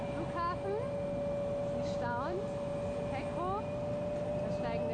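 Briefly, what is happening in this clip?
Loud, steady, single-pitch whine over a heavy low rumble from jet aircraft on an airport apron at night. A young child's voice calls out several times over it.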